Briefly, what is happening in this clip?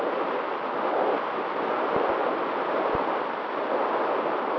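Steady rush of wind over the onboard camera microphone of a long-range FPV drone in flight, even and unbroken, with a faint steady hum underneath.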